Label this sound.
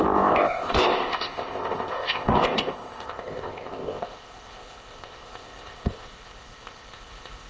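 film soundtrack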